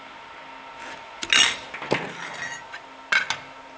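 Thin aluminum plates clinking against each other and the metal work table as they are handled and set in place. There are a few short, sharp clinks, the loudest about one and a half seconds in.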